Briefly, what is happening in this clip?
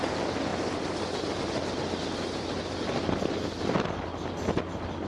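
Wind rushing across the camera microphone of an open Polaris Slingshot on the move, over a steady low drone from the vehicle.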